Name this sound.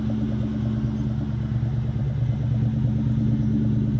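car engine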